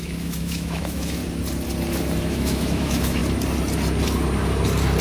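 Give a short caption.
Footsteps on a wet dirt path.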